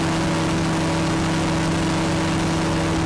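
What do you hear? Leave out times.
Aircraft engine droning steadily at constant pitch, heard from inside the cabin in cruising flight.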